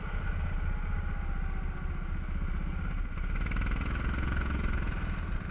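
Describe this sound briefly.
Go-kart engine running close up under the driver, with wind and track noise, over a stretch of driving.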